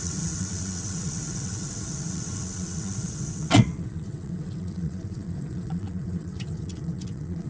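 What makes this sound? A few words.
pressure cooker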